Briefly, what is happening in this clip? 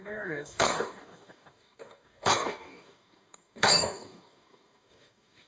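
Seven shots from a semi-automatic pistol.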